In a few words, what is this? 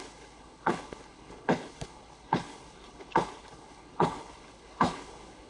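chopping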